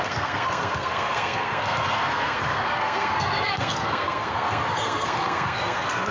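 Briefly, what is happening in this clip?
Steady din of many overlapping voices from players and spectators during a volleyball rally, with scattered sharp thumps of volleyballs being hit and bouncing.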